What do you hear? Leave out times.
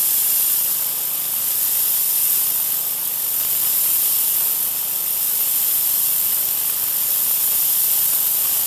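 Troy-Bilt 2200 psi pressure washer's oscillating tip spraying a high-pressure jet of water onto a concrete sidewalk: a steady, unbroken hiss.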